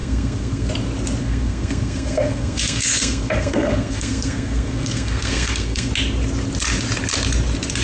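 Knife cutting a stick of butter on a wooden cutting board: scattered short scrapes and taps, loudest about two and a half seconds in.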